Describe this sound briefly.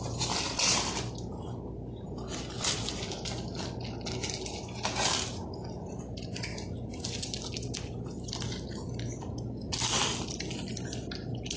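Several long-haired cats eating close up: scattered short chewing and clicking sounds, over a steady low hum.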